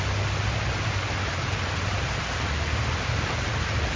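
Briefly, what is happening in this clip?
Heavy rain falling steadily and splashing on wet pavement and puddles close by, with a steady low rumble underneath.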